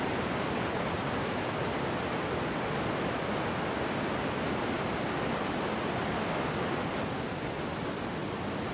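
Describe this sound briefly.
Steady, even hiss with no distinct events, the noise floor of an old surveillance recording.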